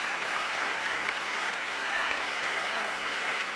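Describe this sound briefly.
Concert hall audience applauding steadily after a wind band's performance.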